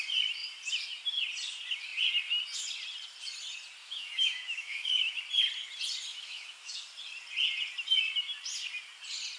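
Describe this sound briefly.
Small birds chirping: a dense, unbroken run of short, high chirps overlapping one another, with no low sound beneath them.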